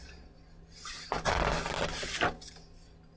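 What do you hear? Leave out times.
Pages of a large picture book being handled and turned: a few soft paper rustles.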